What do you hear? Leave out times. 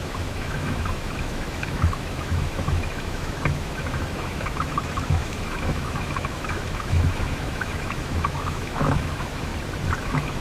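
Kayak paddling: double-bladed paddle strokes dipping and dripping into the water, water lapping at the hull, with scattered small knocks and splashes over a steady low rumble.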